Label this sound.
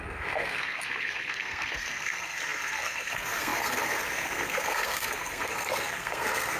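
stream water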